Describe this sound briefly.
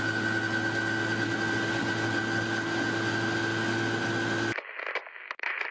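Supercharged Lotus Elise engine heard from the open cockpit.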